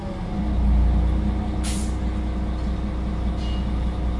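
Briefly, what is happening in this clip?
Solaris Urbino III 12 city bus slowing to a stop.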